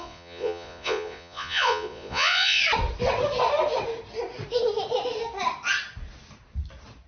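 A baby laughing and squealing in excited high-pitched bursts, loudest about one and a half to two and a half seconds in and dying away near the end.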